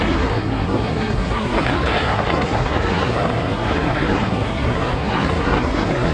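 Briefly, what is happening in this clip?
Wind buffeting the microphone in the open back of a moving pickup taxi, a steady loud rumble with the truck's road noise underneath.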